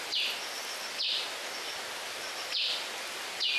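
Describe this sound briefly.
Forest birds calling over a steady background hiss.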